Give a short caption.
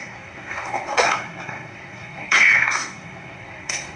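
Steel spoon and spice jars clinking against kitchen dishes while spice powder is spooned out: a handful of short knocks and taps.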